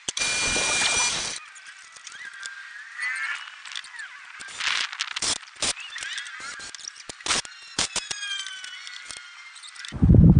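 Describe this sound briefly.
Workshop clatter of wood and tools being handled: many separate clinks, knocks and scrapes.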